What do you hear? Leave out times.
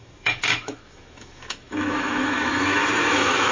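Stand mixer with a balloon whisk beating cake batter, freshly added lemon zest going in.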